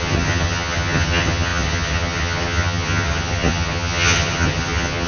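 Wind buffeting the microphone aboard a Lightning sailboat under sail, a steady low rumble with water moving past the hull.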